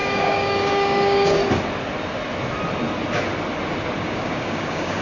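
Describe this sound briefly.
Hydraulic press running.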